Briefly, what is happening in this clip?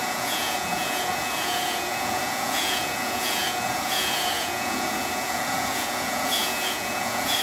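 Vacuum cleaner running steadily as its hose is worked through a dog's thick coat, with a steady whine whose pitch briefly shifts again and again.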